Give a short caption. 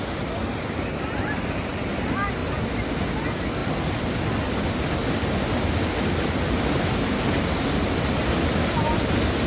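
Waterfall pouring through a narrow rock gorge.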